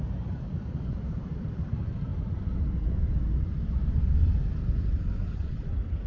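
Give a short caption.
Steady low rumble of road traffic on a wide multi-lane city road.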